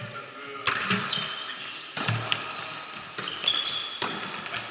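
A volleyball striking the floor and hands about four times, roughly once a second, each knock echoing in a large sports hall. Short high sneaker squeaks on the court floor come between the knocks.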